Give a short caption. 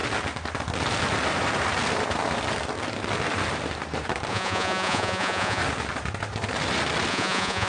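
Massed strings of firecrackers going off in a loud, unbroken barrage of rapid bangs and crackles that runs on without a pause.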